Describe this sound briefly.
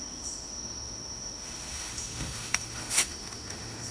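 Steady, high-pitched chorus of insects such as crickets, unbroken throughout.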